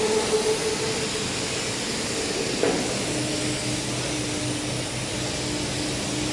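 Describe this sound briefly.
Steady machinery noise on a foundry floor.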